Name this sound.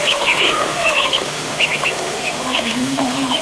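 duckling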